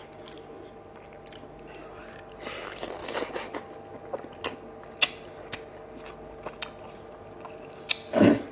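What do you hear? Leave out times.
Close-miked mouth sounds of a man eating rice and fish curry: wet chewing with a string of sharp lip smacks and clicks.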